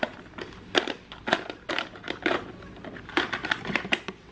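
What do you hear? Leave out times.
Small packages rustling and clicking as they are handled and dropped into a plastic drawer, a busy run of crinkles and light knocks.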